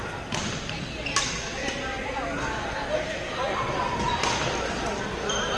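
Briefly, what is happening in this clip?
Badminton play in a large echoing gym.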